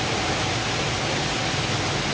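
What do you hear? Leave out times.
Steady din of fish-processing machinery running on a ship's factory deck: conveyors and processing machines, with a faint steady hum.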